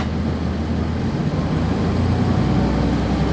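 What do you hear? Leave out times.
Cummins ISC inline-six diesel engine of a 1999 NovaBus RTS transit bus heard from on board, running under way.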